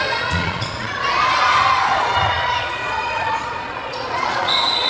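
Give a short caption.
Volleyball rally in a gym hall.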